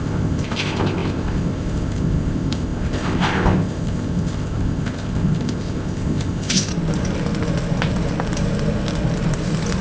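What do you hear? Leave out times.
Fish grilling over burning charcoal briquettes: a steady sizzle with frequent sharp crackles and pops, over a low steady hum.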